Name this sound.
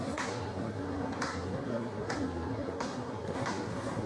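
machinery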